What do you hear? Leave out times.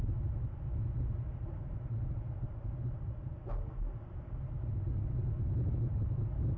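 Steady low rumble on an outdoor webcam microphone.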